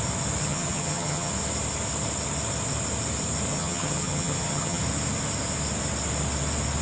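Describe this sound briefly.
Steady, even chorus of insects trilling high.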